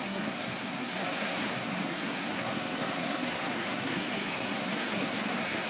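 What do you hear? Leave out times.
Maryland State Police medevac helicopter running on the ground with its rotors turning: a steady, loud rush of rotor and turbine noise with a thin, steady high whine.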